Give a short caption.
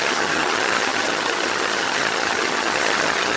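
Fast-flowing rocky stream rushing over stones, a steady, even sound of running water.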